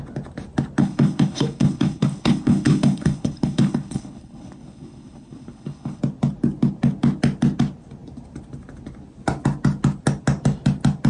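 Cushion-foundation puff patted rapidly against the face: quick runs of soft taps, several a second, in three bursts with short pauses between, a noise she says sounds like a construction site.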